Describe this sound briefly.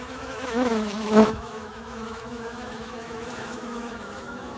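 Honeybees buzzing in a steady drone around a sugar-syrup jar feeder on the hive.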